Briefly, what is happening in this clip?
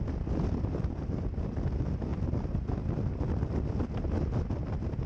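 Wind buffeting the microphone of a camera on a motorcycle riding at road speed: a steady, loud rumble with no break.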